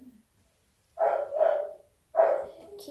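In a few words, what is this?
dog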